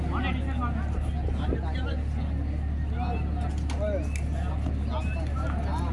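Scattered calls and voices from kabaddi players and onlookers during a raid, over a steady low electrical hum.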